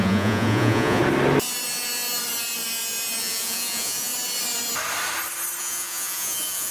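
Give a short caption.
Power tools working wood in a run of short segments that change abruptly.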